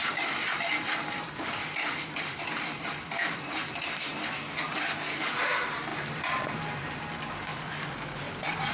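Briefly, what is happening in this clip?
Mustard seeds and dals frying in hot oil in an aluminium kadai: faint sizzling with scattered sharp pops as the mustard seeds splutter, and now and then a steel ladle scraping the pan.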